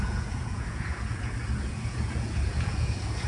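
Wind buffeting the microphone: a low, irregular rumble.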